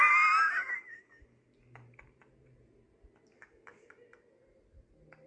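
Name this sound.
laughter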